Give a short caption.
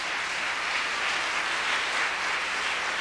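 Audience applauding.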